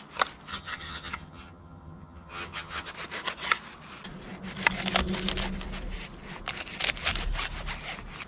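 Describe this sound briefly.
Kitchen knife slicing through a tomato and an onion held in the hand, with scraping cuts and a few sharp clicks as the blade meets the metal tray beneath.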